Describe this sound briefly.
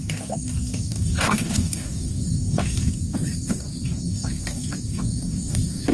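Scattered splashes and sloshes of water against a canoe as a handline is cast and worked, with a few sharp knocks.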